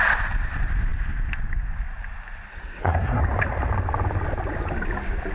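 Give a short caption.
Underwater sound picked up by a camera in a waterproof housing.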